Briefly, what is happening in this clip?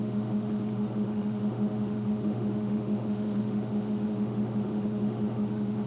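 Steady low electrical hum with a faint hiss: the background tone of the recording, with no other sound.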